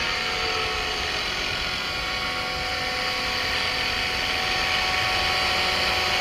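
Electric T-Rex 450 RC helicopter hovering: the steady whine of its motor and gears over the whoosh of the rotor blades, slowly growing louder as it comes closer.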